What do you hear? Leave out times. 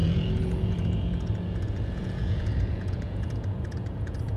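Steady traffic rumble and road noise heard from a moving vehicle.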